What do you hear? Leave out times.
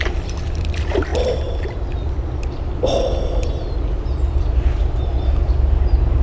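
Shallow creek water trickling and sloshing under a steady low rumble, with a few light clicks scattered through.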